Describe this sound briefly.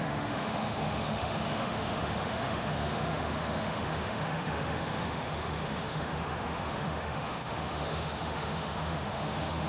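Belarus tractors' diesel engines running hard together, a loud steady drone. The tractors are hitched to one another and pulling under heavy load.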